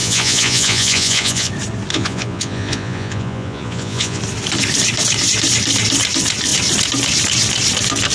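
Ratchet clicking rapidly as the hold-down bolts of a diesel unit pump are wound out. The clicking thins out for a couple of seconds midway, then picks up again.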